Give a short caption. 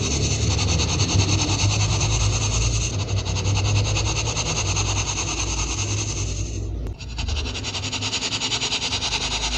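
Fingers rubbing and crushing dry baking soda powder against the mesh of a plastic sieve and the tabletop.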